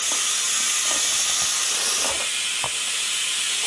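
Compressed air from a shop air hose hissing steadily into a truck tire as it is inflated to seat the bead, with a few faint clicks.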